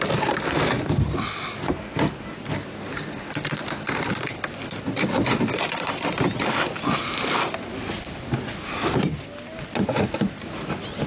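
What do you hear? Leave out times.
Metal barbecue spatula scraping and prying under a plastic caravan roof hatch flange, working through the old silicone sealant: an irregular run of scrapes, clicks and knocks.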